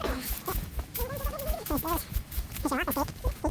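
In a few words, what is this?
voice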